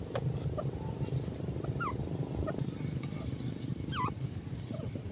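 A few faint, short, falling call notes from a grey francolin (teetar), the clearest about two seconds and four seconds in, over a low steady rumble.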